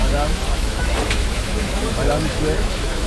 Paris, Marché Richard Lenoir, charity collector
Marché Richard Lenoir_Sunday market. Charity collector competing unsuccessfully for soundspace against market sound and fountain!